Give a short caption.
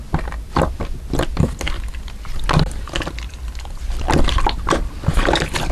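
Hands poking, pressing, stretching and squeezing a glossy clear slime full of small red beads. It makes sticky popping and clicking as it pulls off the fingers and the container.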